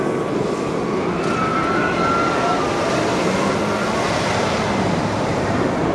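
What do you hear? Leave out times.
Amusement park din.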